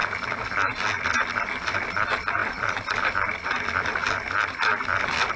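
Underwater sound of a musky crankbait being trolled: a rapid, rhythmic rattling and clicking over rushing water. It stops just before the end.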